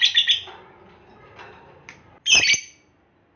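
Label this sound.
lovebird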